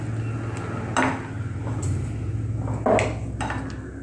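A spatula clinking against a non-stick frying pan and a plate as a cooked pancake is lifted out: a sharp clink about a second in, and a louder one near three seconds followed by a lighter one, over a low steady hum.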